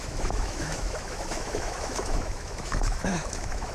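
Shallow stream rushing over stones, a steady wash of water, with a few faint knocks as a cast net and its rope are handled.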